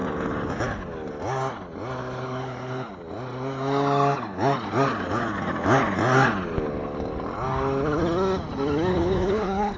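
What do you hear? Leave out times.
Redcat Rampage MT V3 RC monster truck's small two-stroke gas engine, revved hard again and again with quick rises and falls in pitch, dropping back to a steady idle between runs.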